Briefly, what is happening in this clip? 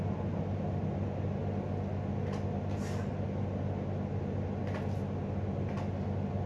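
A steady low hum in the room, with a few brief soft rustles.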